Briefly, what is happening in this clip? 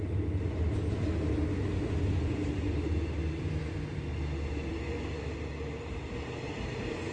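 Diesel-hauled passenger train pulling slowly into the station.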